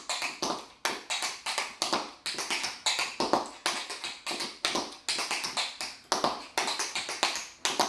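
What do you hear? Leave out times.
Tap dancing.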